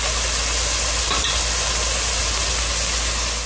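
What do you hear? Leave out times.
Diced carrots and onion sweating in olive oil in a pot.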